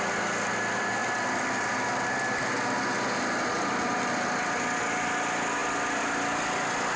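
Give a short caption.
Riding lawn mower's small engine running steadily with its throttle set on the rabbit (fast) setting.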